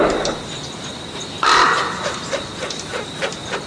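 A crow caws once, loud and short, about halfway through, after the fading tail of a heavy hit. Faint, evenly spaced ticks follow.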